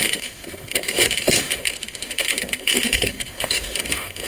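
Scattered clicks, knocks and rustling of fishing gear being handled in a van's rear cargo area. There are sharper knocks about one and a half seconds in and near the middle.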